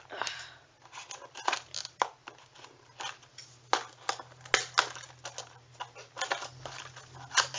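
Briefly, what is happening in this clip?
Plastic and cardboard toy packaging being handled and pulled apart by hand: irregular crinkles, clicks and snaps.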